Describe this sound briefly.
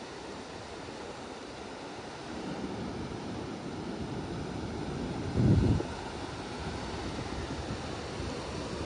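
Ocean surf breaking and washing up the beach, with wind on the microphone.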